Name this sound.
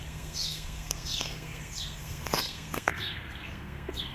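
bird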